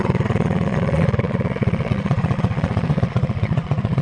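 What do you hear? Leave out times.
Minibike's Honda GX160 single-cylinder four-stroke engine running under load while riding.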